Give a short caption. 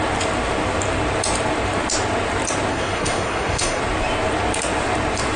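Close-miked eating by hand: wet clicks and smacks from chewing chicken curry and rice, and fingers squishing rice against a ceramic plate. There are about six sharp clicks at irregular intervals.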